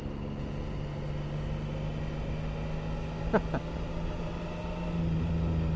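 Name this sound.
motorcycle engine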